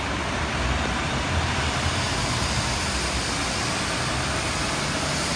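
Steady low rumble of city background noise, with a faint hiss above it.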